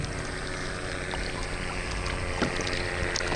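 Water lapping against an anchored fishing kayak's hull, with wind rumbling on the microphone and a faint steady hum underneath.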